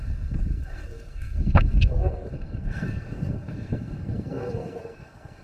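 Uneven low rumble of wind and handling noise on a handheld camera moving on a swing, with a sharp click about two seconds in.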